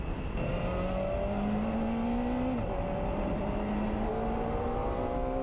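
Kawasaki ZX-4RR's 399 cc inline-four, on its stock muffler, accelerating hard through the gears. The engine note climbs and drops at two upshifts, about two and a half and four seconds in, then climbs again, over wind noise.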